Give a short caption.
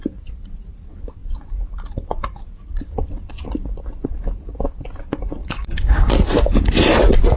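Close-miked mouth sounds of a person biting and chewing crunchy sweets: a quick run of crisp crunches, a sparser patch.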